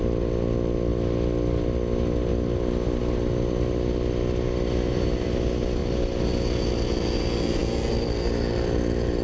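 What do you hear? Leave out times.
Suzuki Raider 150 Fi's single-cylinder four-stroke engine running under way, heard from the rider's seat. Its pitch sinks slowly.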